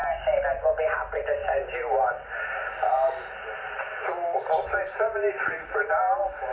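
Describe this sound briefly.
A man's voice received over the Yaesu FT-857 transceiver's loudspeaker: thin, narrow-band single-sideband speech with a haze of radio noise under it.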